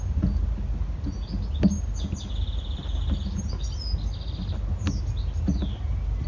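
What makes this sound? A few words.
continuity tester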